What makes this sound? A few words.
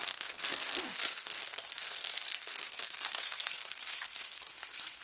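rustling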